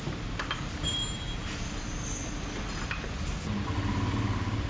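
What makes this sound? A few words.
motorcycle engine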